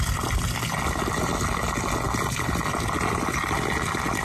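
Water gushing in a steady stream from the cooling-system drain valve of a 1927 American LaFrance fire engine and splashing below it. The cooling system is being flushed of brown, rusty water.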